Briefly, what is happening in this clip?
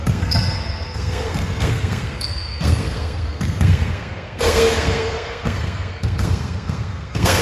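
Basketballs bouncing on an indoor court: irregular thuds throughout.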